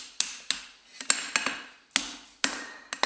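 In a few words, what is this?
hammer and anvil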